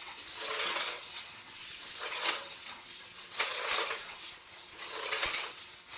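Sewer inspection camera head and push rod scraping and clattering against the inside of a drain pipe. The sound comes in rhythmic surges about every second and a half, as the rod is fed in stroke by stroke.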